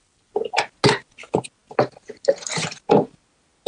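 Hand coring tool cutting into a spinning wooden bowl blank on a lathe: irregular short scraping and crunching bursts as the blade shears wood, with silent gaps between them.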